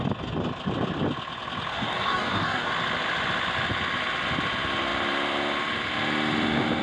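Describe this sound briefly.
Tractor-driven straw chopping machine running as straw is fed into it.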